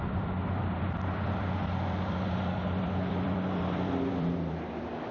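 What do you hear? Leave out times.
Heavy diesel truck engine pulling steadily.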